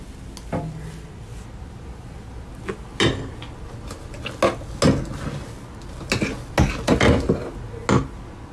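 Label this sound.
spoon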